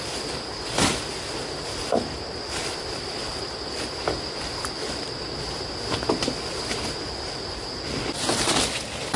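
An insect trills steadily on one high tone, with a few scattered light clicks and knocks. The trill stops near the end, and a louder knock follows.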